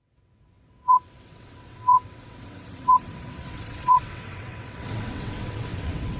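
Film-leader countdown beeps: four short, identical high beeps one second apart, the first about a second in. Beneath them a low rumble and hiss grow steadily louder.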